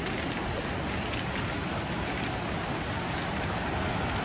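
Surf breaking and washing onto a cobble beach, a steady loud rush, with wind buffeting the microphone.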